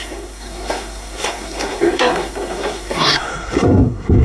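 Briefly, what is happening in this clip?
Wooden boards being handled and knocked against one another and the bench: scattered sharp knocks and clatter.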